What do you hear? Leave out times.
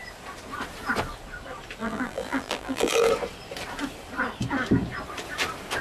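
Chickens clucking on and off.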